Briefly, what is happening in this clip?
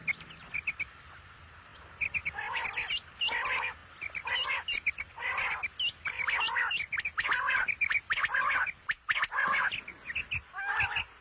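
Quail (batair) calling.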